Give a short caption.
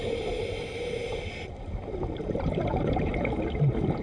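A scuba diver breathing through a regulator underwater.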